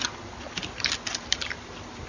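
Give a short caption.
Close-miked chewing of Burger King French fries.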